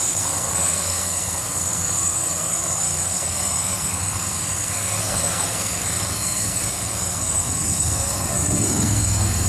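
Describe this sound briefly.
Witespy quadcopter's electric motors and propellers whining steadily, their pitch wavering as it holds against the wind.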